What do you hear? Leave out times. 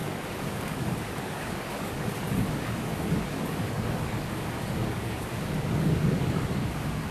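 Heavy rain falling steadily on a paved street.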